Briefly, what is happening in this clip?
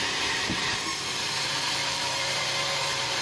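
Sawmill saw running under power and cutting lengthwise through a large log, a loud steady whine and rasp of blade in wood.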